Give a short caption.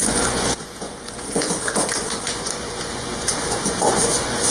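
Blue painter's tape being handled and pressed around two stacked pieces of wood.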